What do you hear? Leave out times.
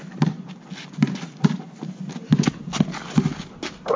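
Basketball dribbled on an asphalt driveway.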